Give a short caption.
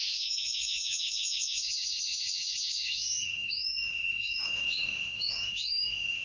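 Black agate canary singing: rapid high trills and rolls of repeated notes.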